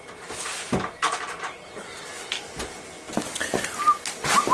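Camera handling noise: clicks, knocks and rustling as someone moves close and adjusts the camera. A short warbling whistle comes in about three and a half seconds in and lasts about a second and a half.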